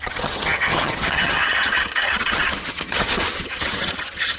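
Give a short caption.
Crunching and rustling of someone moving on packed snow, with scattered sharp clicks.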